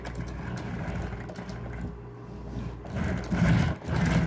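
Metal-geared drivetrain of an HSP 1:10 4WD RC drift car worked by hand, its gears clicking and rattling, growing louder about three seconds in.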